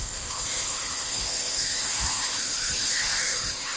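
Steady, high-pitched whine of a small electric motor.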